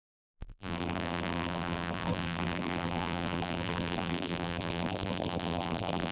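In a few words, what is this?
stream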